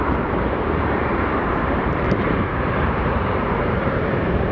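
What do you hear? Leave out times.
McDonnell Douglas MD-80 jet running its two rear-mounted Pratt & Whitney JT8D turbofans as it rolls down the runway, a loud, steady engine noise.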